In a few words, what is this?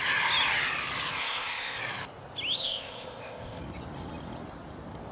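shaving cream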